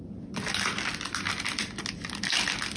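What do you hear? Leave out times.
Paper-and-plastic medical supply packaging crinkling and tearing as peel packs are opened and handled.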